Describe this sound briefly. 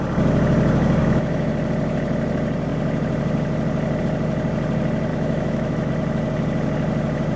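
Kubota L3010 HST compact tractor's three-cylinder diesel engine running steadily.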